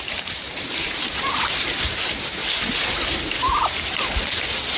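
Domestic turkeys giving a few short, spread-out calls over faint rustling.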